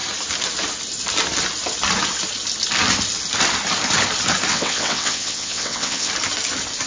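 Kitchen tap running into a steel sink, with plastic bag and paper wrapping rustling and crinkling in irregular bursts as they are pulled open.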